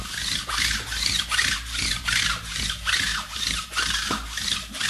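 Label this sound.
box wrapping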